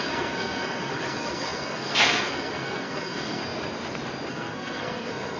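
Baldwin 0-6-0 steam locomotive rolling slowly past, a steady rumble of wheels on rail with a faint thin squeal. One short exhaust chuff comes about two seconds in, and the sound fades near the end as the engine moves away.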